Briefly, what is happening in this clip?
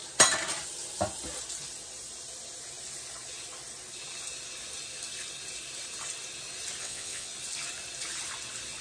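Kitchen faucet running steadily into a stainless steel sink while dishes are rinsed by hand. Several sharp knocks and clinks of a ceramic mug and a glass mixing bowl against the sink stand out above the water.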